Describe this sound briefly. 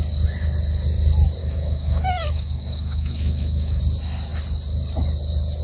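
A steady chorus of insects, likely crickets, trilling on one high pitch without a break, over a low steady rumble.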